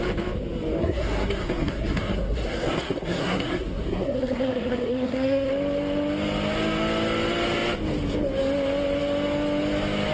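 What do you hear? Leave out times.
Nissan Skyline straight-six engines accelerating hard through the gears. The note climbs in pitch and drops sharply at each upshift. First comes a Skyline R33 GTS heard from inside the cabin.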